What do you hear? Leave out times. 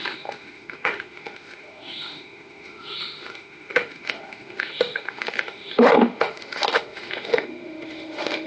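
Hands squeezing and kneading a soaked, mushy bar of soap in a basin of lather: irregular wet squelches and crackling foam.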